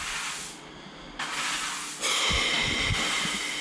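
Flat floor mop swishing in strokes across a tiled floor, with a few light knocks of the mop head about halfway through.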